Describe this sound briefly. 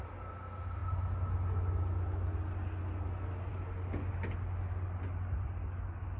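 Full barriers of a railway level crossing rising after a train has passed, over a steady low hum that runs throughout. A few faint bird chirps.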